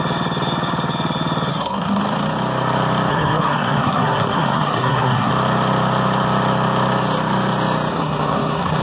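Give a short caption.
Hudson Sawyer & Hunter portable band sawmill running under load, its gas engine driving the band blade through a white oak log.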